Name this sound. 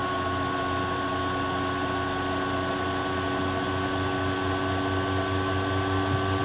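electrical hum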